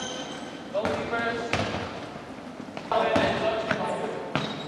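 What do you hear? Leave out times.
Handballs bouncing and being thrown and caught on a sports-hall floor, many irregular thuds throughout, mixed with indistinct voices of players calling out.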